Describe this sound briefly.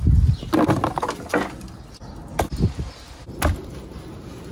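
Knocks and clatters of cooking gear being handled.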